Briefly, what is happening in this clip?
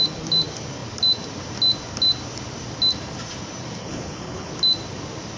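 Canon imageRUNNER ADVANCE C2220i touch-panel key-press beeps as on-screen keyboard keys are tapped with a stylus: nine short, high beeps at the same pitch, spaced irregularly with the typing, over a steady low hum.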